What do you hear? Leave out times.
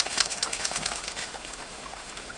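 Water trickling and splashing as a dog wades through a small, shallow woodland stream.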